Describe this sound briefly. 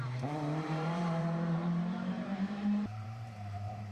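Rally car engine revving hard and dropping away again and again as the car is thrown through a tight slalom, with tyres squealing through the turns.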